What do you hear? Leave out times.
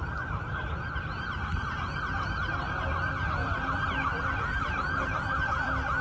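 Several emergency vehicle sirens sounding at once in a fast yelp, rapid rising-and-falling cycles overlapping one another, over a steady low rumble.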